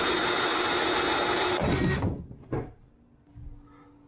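Cordless drill boring a hole through a plastic kayak hull wall, running steadily for about two seconds and then stopping with a short knock.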